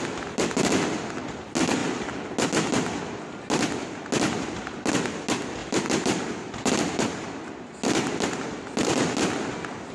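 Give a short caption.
Aerial firework shells bursting in quick succession.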